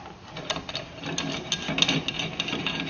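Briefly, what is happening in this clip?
A threaded screw clamp compressing a transmission servo spring being backed off to release the spring after the snap ring is seated.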